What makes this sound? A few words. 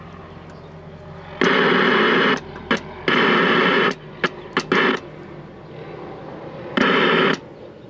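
television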